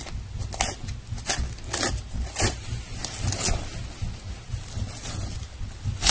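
Plastic cling film being pulled off its roll and stretched over a plastic cup: an irregular run of crinkling, tearing rustles.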